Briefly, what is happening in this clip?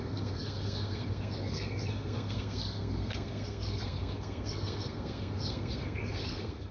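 Small birds chirping busily, many short calls one after another, over a steady low hum.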